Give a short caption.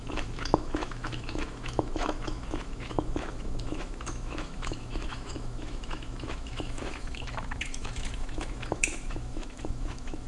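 Close-miked chewing of rice and green beans: steady wet mouth sounds with many small irregular clicks and crunches, and now and then a spoon and fork tapping and scraping on a plate.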